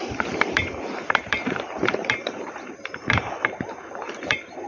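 Irregular sharp mechanical clicks from a spinning fishing reel being handled and turned, about a dozen over a few seconds, the loudest about three-quarters of a second in and again just before the end.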